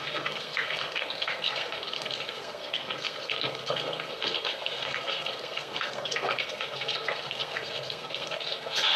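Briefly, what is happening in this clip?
Stuffed crab shells deep-frying in a pot of hot oil.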